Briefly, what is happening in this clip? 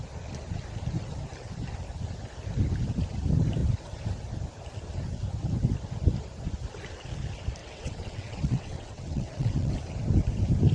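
Wind buffeting the microphone in gusts.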